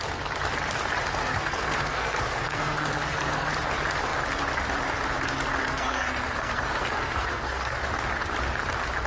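A crowd applauding, a dense steady clapping that holds at an even level throughout.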